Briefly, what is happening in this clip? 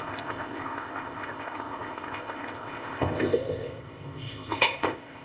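A steel spoon clinking and scraping against an aluminium pot while stirring bubbling keema, with a metal pot lid clanking now and then, over a steady low sizzle of the simmering curry.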